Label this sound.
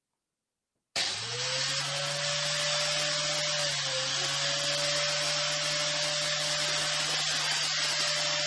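electric motor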